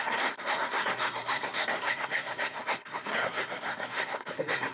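Peeled fresh ginger root scraped up and down on a metal box grater: a quick, even run of rasping strokes, about five a second, with a short break about three seconds in.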